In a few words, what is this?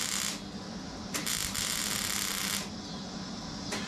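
welder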